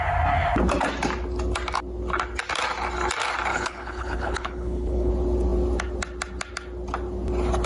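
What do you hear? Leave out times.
Plastic toy cars clicking and clattering against each other as they are handled and picked out of a box, in many sharp irregular taps.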